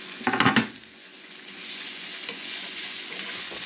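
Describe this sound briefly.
Onions sizzling in hot oil in a nonstick frying pan, stirred and scraped with a wooden spatula.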